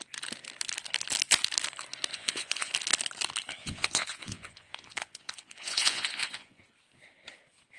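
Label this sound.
foil wrapper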